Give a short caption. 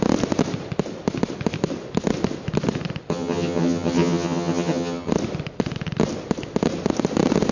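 Fireworks display.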